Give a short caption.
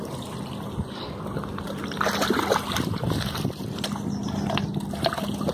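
Shallow river water sloshing and splashing as a pit bull wades and tugs at a floating log, with scattered sharp splashes.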